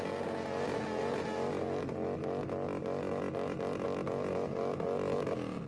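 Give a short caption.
Sport motorcycle engine revved hard and held at high revs in a burnout on dirt, its pitch wavering and bouncing.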